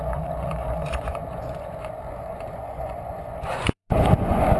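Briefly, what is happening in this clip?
Steady wind rush over the camera microphone with tyre and road noise from a bicycle rolling along a highway.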